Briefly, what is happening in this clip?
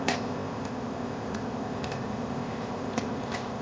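Irregular small metallic clicks of a hook pick and tension wrench working the pin stack inside a Brinks brass padlock during single-pin picking, over a steady low hum.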